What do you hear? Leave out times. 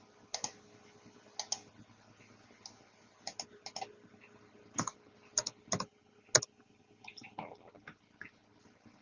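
Computer mouse clicks and keyboard keystrokes.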